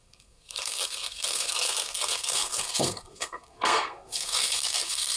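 Bulb packaging bag being opened: crinkling and tearing, with one louder rip about three and a half seconds in.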